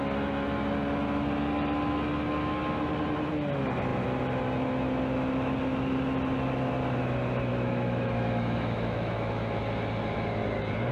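Small motorcycle engine running under way, its pitch climbing slightly and then dropping sharply about three and a half seconds in as it shifts up a gear, then holding steady, with a brief rise and fall in pitch near the end. Wind and road rush run underneath.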